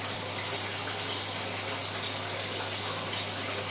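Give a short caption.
Aquarium water circulation: a steady rush of running, splashing water with a constant low hum underneath, from the tank's filter or pump.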